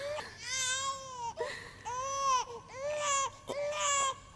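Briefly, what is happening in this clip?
Newborn baby crying.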